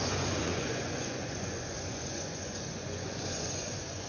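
Steady road and traffic noise from a vehicle moving along a town street, with a few faint clicks.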